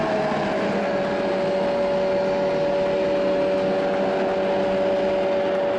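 Ice rink goal horn sounding one long steady tone over loud rushing noise, signalling a goal.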